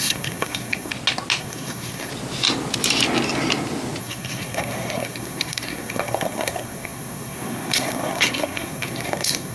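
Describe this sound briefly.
Small plastic Transformers figure, Masterpiece MP-54 Reboost, being handled and transformed: irregular sharp clicks and snaps of its plastic parts and joints being folded and pegged into place.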